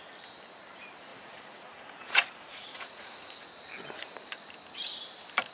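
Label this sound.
insect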